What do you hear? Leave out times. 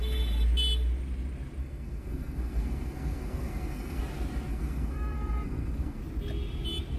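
Car driving through city traffic: a steady low rumble of engine and road, with car horns tooting.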